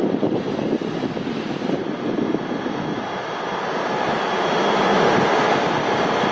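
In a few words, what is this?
train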